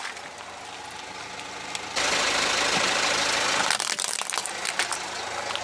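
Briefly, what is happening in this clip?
A car's engine idling as its tyre rolls onto plastic toy vehicles, with sharp cracks and crunches of the plastic breaking under the weight.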